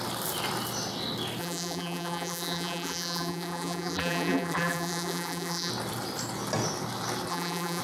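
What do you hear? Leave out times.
Wooden spoon stirring a thick, creamy shrimp stroganoff in a metal pot, with a few sharp knocks of the spoon on the pot. Under it runs a steady low hiss of the sauce cooking.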